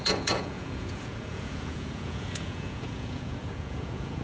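Metal ladle clanking against a steel wok three times in quick succession, over a steady low rumble of street traffic.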